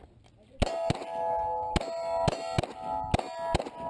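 Seven rapid pistol shots from a Glock, spread over about three seconds, with the steel target plates ringing after the hits.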